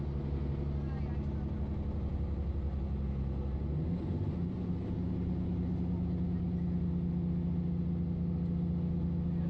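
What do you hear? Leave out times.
Mercedes-Benz Citaro O530 LE bus's 12-litre OM457hLA inline-six diesel, heard from inside the cabin, pulling hard under kickdown acceleration. Its drone jumps to a new note several times as the ZF Ecolife automatic changes gear.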